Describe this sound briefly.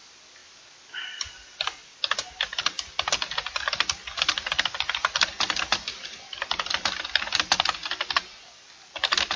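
Computer keyboard typing: runs of quick key clicks in bursts.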